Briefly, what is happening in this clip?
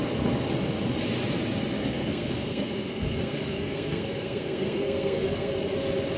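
Hydraulic wheelset press running during its automatic wheel-mounting cycle: a steady mechanical rumble and hum.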